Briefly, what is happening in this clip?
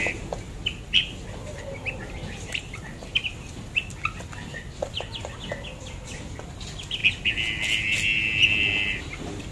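Young chickens pecking feed from a feeder: sharp tapping pecks and short chirps.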